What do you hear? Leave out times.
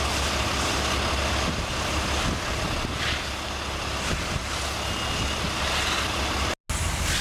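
Fire truck engine running steadily.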